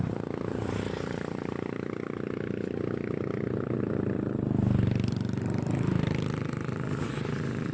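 A line of motorcycles riding up and passing one after another, their engines running, with louder swells of revving about halfway through.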